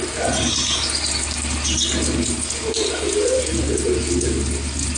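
Doves cooing in low, repeated notes over rain pattering and dripping, with scattered sharp drip ticks and a faint steady low hum underneath.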